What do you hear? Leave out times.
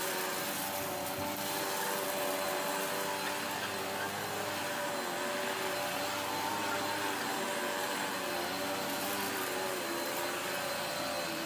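Shark upright vacuum cleaner running steadily on carpet, its motor hum wavering slightly in pitch, with a couple of sharp clicks.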